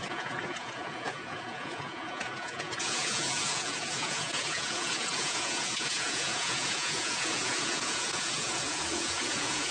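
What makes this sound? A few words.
water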